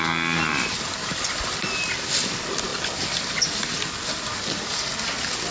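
A Cape buffalo giving a single low moo, about a second long, at the very start.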